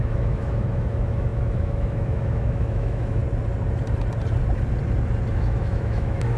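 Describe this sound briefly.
Chevrolet Cobalt's engine and tyre noise heard from inside the cabin at highway speed.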